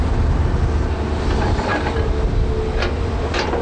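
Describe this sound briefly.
Large crawler bulldozer at work: the diesel engine runs with a low rumble and a steady whine, and sharp metal clanks come at scattered moments, in small clusters.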